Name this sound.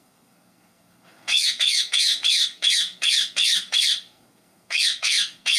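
parakeet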